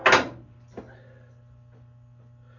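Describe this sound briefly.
A dial indicator's metal magnetic base set down on the saw table with a single sharp clunk.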